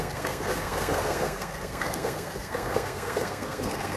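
A crowded mass of tilapia thrashing in a tightened seine net in shallow pond water: continuous dense splashing with many sharper individual splashes.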